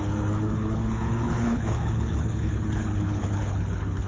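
Modified Maruti 800's small three-cylinder petrol engine running through a loud aftermarket exhaust, with a deep steady drone as the car drives, heard from inside the cabin.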